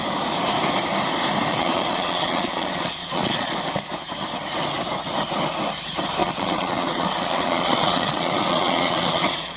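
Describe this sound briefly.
High-pressure sewer jetter nozzle blasting through a drain pipe, flushing rubble out: after a low hum.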